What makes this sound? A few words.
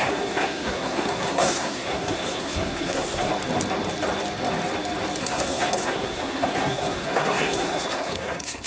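leaves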